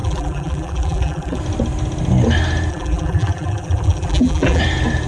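Light knocks and creaks from a pry bar levering down the lower control arm to line the ball joint stud up with the steering knuckle, with a sharper, louder knock near the end, over a low steady hum.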